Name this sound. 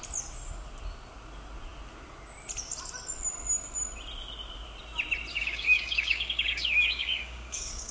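songbird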